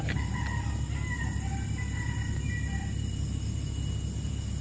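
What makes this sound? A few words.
rooster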